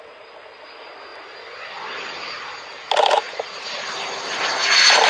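Hawker Hunter jet on landing approach, its engine noise and high steady whistle growing louder as it nears. A short loud burst of noise comes about three seconds in.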